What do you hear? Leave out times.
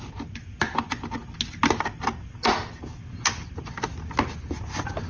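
Irregular clicks and knocks of a chainsaw that isn't running being handled.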